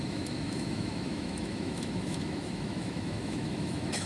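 Steady low roar of an Airbus A321's engines and airflow heard inside the passenger cabin during the descent to land, with a faint high steady tone over it. A brief sharp sound about four seconds in.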